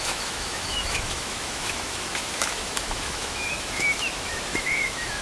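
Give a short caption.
Forest ambience: a steady rushing hiss with a low rumble underneath.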